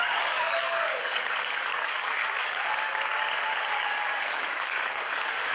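Large auditorium audience applauding steadily, with a few voices calling out over the clapping.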